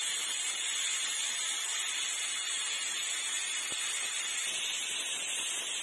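Stovetop pressure cooker whistling: steam jets out of the weighted valve in a loud, steady hiss. The cooker is at full pressure, and each whistle is counted to time the rice.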